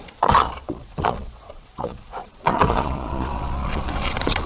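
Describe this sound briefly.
A couple of knocks.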